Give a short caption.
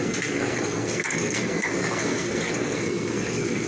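A steady low rumble of background din, with a few light knocks and scrapes of a steel ladle moving through a large pot of curry.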